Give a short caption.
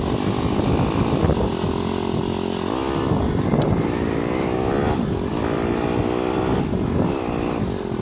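Motorcycle engine running faintly as the bike is ridden, its pitch rising and falling again and again as the throttle opens and closes.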